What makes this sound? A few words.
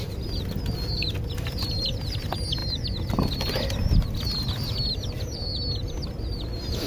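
chick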